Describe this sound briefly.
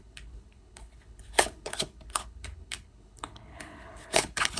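Tarot cards being handled: the deck is shuffled and cards are drawn and laid down one after another on a cloth-covered table, giving faint, sharp card clicks and snaps at irregular intervals, in small clusters.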